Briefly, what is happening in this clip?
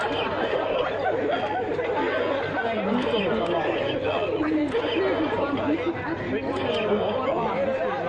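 Chatter of several people talking at once, overlapping voices at a steady level.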